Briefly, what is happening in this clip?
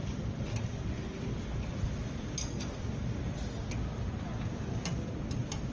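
Metal takoyaki picks clicking against a takoyaki pan as the balls are turned and lifted out, several sharp clicks over a steady low rumble.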